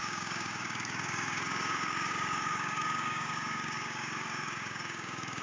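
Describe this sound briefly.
Small engine of a BRRI hydrotiller paddy tiller running steadily, with a constant whine over its low beat.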